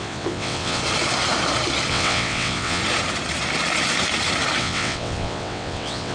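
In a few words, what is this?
rustling leaves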